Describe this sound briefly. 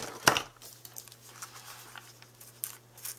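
Paper pages of a handmade journal being handled and pressed, rustling and crinkling.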